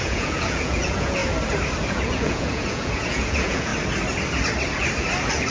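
A flock of birds chirping continuously, many short overlapping calls, over a low uneven rumble of wind on the microphone.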